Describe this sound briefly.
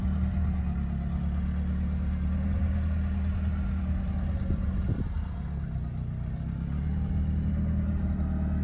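Engine of a propane-powered Cat C5000 forklift running as it drives, its speed rising and falling repeatedly.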